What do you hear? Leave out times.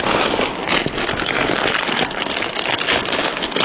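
Crinkly plastic wrapper of a packaged croissant crackling and rustling as it is handled and torn open by hand.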